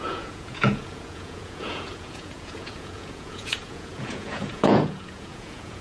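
King crab leg shell being cut with kitchen scissors and broken apart by hand: a few scattered sharp cracks and clicks, the loudest about four and a half seconds in, with quiet handling noise between them.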